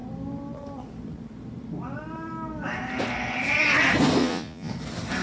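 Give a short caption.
Domestic cat meowing.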